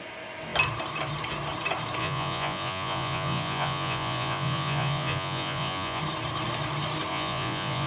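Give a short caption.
Sunnen rod-honing machine running while a connecting rod is stroked back and forth over its spinning mandrel, honing the rod's bore, with metal clinks as the rod rides the mandrel.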